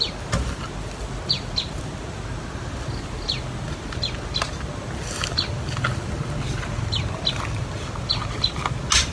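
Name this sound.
birds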